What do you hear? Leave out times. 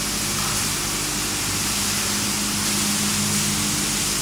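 Running machinery of a wood pellet production line.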